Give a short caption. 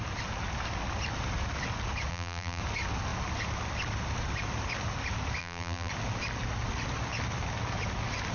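Outdoor ambience: a steady low rumble.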